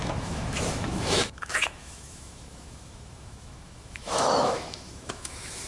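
Close-up kissing and breathing sounds: a few soft lip smacks, then one sharp breath about four seconds in. A low rumble of background noise drops away after about a second and a half.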